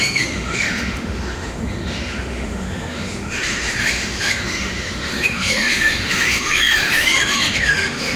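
Many birds calling and chattering at once, with squawks among the chirps. The chorus grows busier and louder about three and a half seconds in, over a steady low rush.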